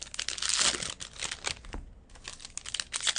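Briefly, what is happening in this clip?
Baseball card pack wrappers crinkling and tearing open by hand, with the cards handled and set down on a stack, in irregular bursts of crackling.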